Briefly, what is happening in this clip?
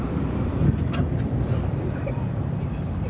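Steady low rumble of a car idling, heard from inside the cabin while it waits at a drive-thru window.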